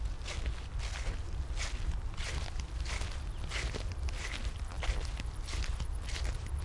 mown meadow, quiet crickets, walk